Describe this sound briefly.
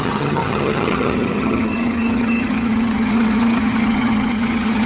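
Volvo double-decker buses running on a concrete guided busway: engine noise and tyre rumble throughout.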